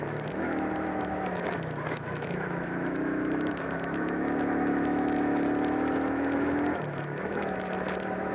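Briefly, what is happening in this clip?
Single-cylinder 250 cc ATV engine running under load on a rough dirt trail. Its pitch drops and climbs back several times as the throttle is eased and opened again, with scattered rattles and knocks from the bumpy ride.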